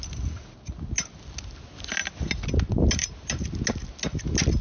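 Wooden stick jabbed repeatedly into thin pond ice, making about a dozen sharp cracks and chips at irregular intervals as pieces break out of the surface.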